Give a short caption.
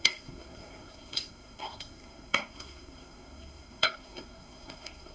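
Wooden spoon scraping and clicking against a ceramic plate as fried rice is scooped up, with chewing between scoops.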